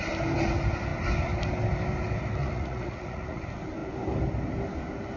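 Boeing 787 jet engines running with a steady whine over a low rumble, the whine fading somewhat in the second half.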